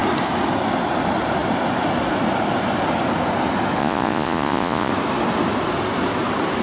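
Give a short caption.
Creek water rushing steadily over rocks and pouring through a small cascade, an even, unbroken hiss of moving water.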